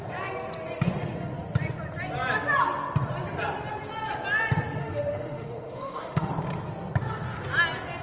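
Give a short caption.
A volleyball being struck again and again in a rally, sharp slaps echoing around a large indoor hall, over players' calls and chatter.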